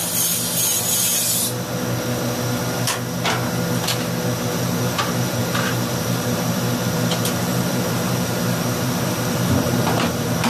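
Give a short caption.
Table saw running steadily, cutting through wood panels in four short stretches.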